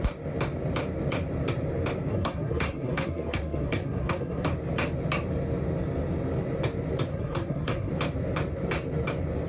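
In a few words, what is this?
hammer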